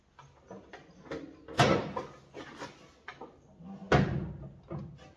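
Knocks and clunks of a mitre saw being handled and set down on an aluminium tread-plate table top. There are two heavy knocks, about two and four seconds in, with lighter knocks in between.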